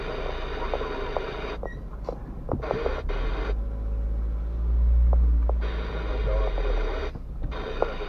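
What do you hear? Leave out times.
Car cabin noise picked up by a dashcam as the car moves slowly over a rough dirt road.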